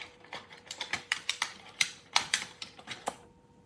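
Quick, irregular clicks and taps of a small hard-plastic mini security camera being handled against its plastic packaging tray, the clatter busiest in the middle of the stretch.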